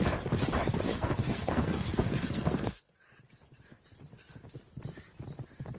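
Horse galloping, with fast, dense hoofbeats on soft ground, loud and close at first. About three seconds in the sound drops suddenly to much fainter, distant hoofbeats.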